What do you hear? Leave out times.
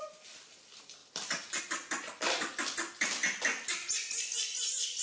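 Rapid, dense crinkling of plastic packaging being handled and unwrapped.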